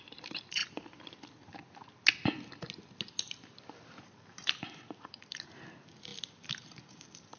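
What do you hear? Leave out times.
Close-miked eating sounds: steady chewing with wet mouth sounds, crunches and sharp clicks.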